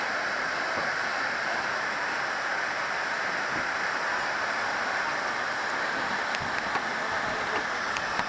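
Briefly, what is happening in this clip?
Fire hose nozzle spraying water: a steady rushing hiss.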